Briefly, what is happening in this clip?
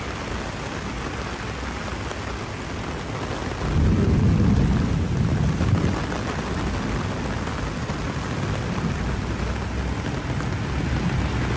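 Torrential rain pouring onto a paved street and road, a steady dense hiss.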